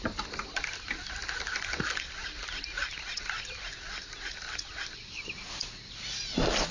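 Marsh ambience with low animal calls and scattered light clicks, then a brief loud rush of noise near the end.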